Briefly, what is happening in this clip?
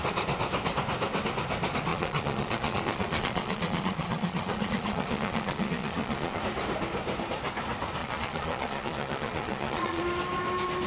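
LMS Black Five steam locomotive 45379 passing at speed.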